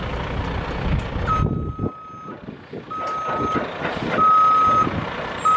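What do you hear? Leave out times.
Caterpillar C13 diesel of a Kenworth T800 dump truck running.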